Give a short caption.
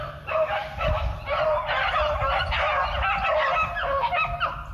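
A pack of beagles baying in full cry on a rabbit, many voices overlapping.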